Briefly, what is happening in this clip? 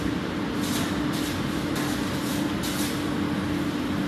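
Steady hum of kitchen machinery with a held low tone, overlaid by a few soft, brief pats and rustles as dough balls are rounded by gloved hands on a steel table.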